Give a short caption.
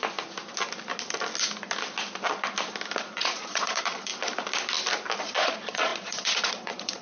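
Latex modelling balloons squeaking and rubbing against each other as they are twisted and fitted together by hand.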